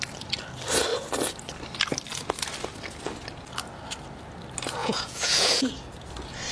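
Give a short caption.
Close-miked eating sounds: chewing and sucking spiced sheep's head meat off the bone, with irregular wet mouth sounds.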